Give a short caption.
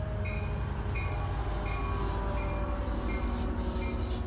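Amtrak San Joaquins passenger train running along the station platform, its locomotive and cars making a steady low rumble with thin squealing tones that slide downward.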